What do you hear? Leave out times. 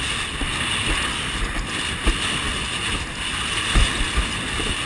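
Steady rush of wind and water past a windsurf board sailing through choppy water, with the wind buffeting the boom-mounted camera's microphone. A few short, dull knocks come through.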